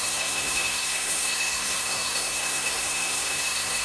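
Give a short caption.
Dremel 4300 rotary tool spinning a carving burr through its flex shaft and grinding into wood, a steady high whine whose pitch wavers slightly a few times.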